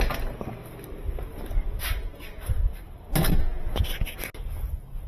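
A door being opened and shut, with a few knocks and thumps; the loudest thump comes about three and a half seconds in.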